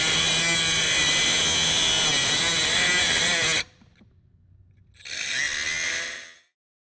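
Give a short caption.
Milwaukee cordless die grinder running at speed and grinding on metal with a steady high whine.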